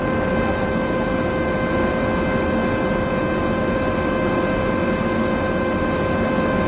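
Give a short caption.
Silja Symphony cruise ferry's machinery droning steadily as the ship gets under way: a low rumble with a constant whine and its overtones on top.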